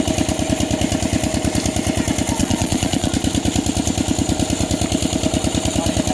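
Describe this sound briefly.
Small engine-driven water pump running steadily, a fast even chugging with no change in speed.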